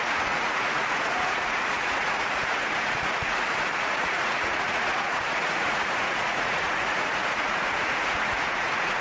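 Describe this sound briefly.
A large arena crowd applauding steadily.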